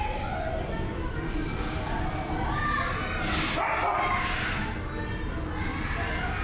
R. das Flores de Santa Cruz, Lisboa, Portugal - Escola Básica, basic school, ambience
Lisbon, near Castelo San Jorge, sound of kids playing in nearby school yard, street ambience (Sony PCM D50, DPA4060)